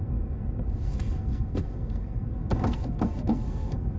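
A car's electric window being wound down, with a few clicks and a short motor hum in the second half, over a low steady rumble inside the car.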